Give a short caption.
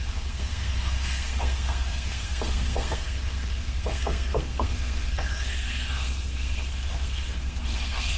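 Steak and chopped onions sizzling steadily in a hot frying pan, with scattered clicks and scrapes of a wooden spatula pressing and turning the meat.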